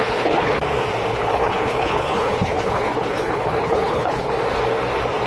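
Sliced chicken and mushrooms simmering in cream in a wok, a steady hiss, with a few faint scrapes of a silicone spatula stirring.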